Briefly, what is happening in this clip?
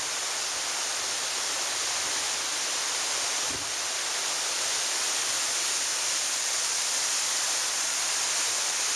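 Steady rush of a waterfall pouring over rock ledges.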